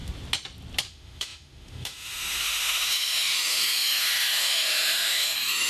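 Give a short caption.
Hammer blows on hot leaf-spring steel on the anvil.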